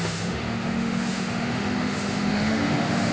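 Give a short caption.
Tata Hitachi Shinrai Prime backhoe loader's diesel engine revving up and down as it works its loader bucket.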